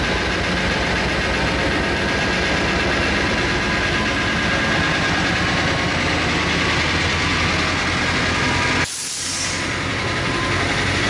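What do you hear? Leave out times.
COASTER diesel locomotive running with a steady low engine hum as it slowly pushes its bi-level commuter train past.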